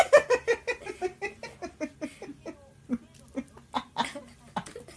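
People laughing hard: a sudden burst of quick ha-ha-ha pulses that falls in pitch, then thinning out into scattered single laughs.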